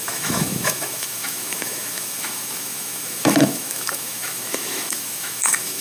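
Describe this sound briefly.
Metal spoon skimming cream off milk in a pan and tipping it into a glass jar: mostly quiet.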